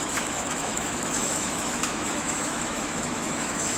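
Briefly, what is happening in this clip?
Wire drawing machine running, pulling steel wire through its die box and winding it onto the turning capstan drum: a steady mechanical noise with a thin high whine over it.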